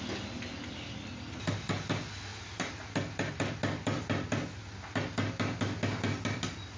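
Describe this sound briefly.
Hammer driving nails into a wooden board.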